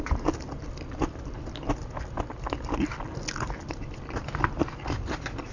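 Close chewing and crunching of a salad bowl of lettuce, steak, guacamole and cheese, in many short, irregular crunches.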